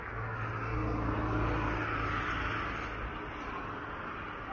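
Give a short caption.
A motor passing by.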